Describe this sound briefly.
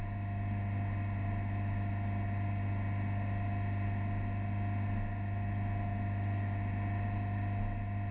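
Motorboat engine running steadily at towing speed, with the rush of the wake under the stern.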